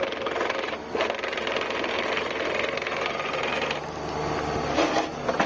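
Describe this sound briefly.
Kubota KX71-3 mini excavator travelling on rubber tracks over gravel: the diesel engine runs steadily under frequent crunching of stones and knocks from the undercarriage. The right track makes a popping, not-quite-smooth noise, which the seller takes for something out of adjustment or a bearing.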